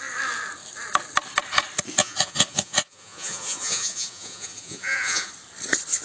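A bird calling a few times in short calls. About a second in, a quick run of sharp knocks, about five a second, dies away within two seconds.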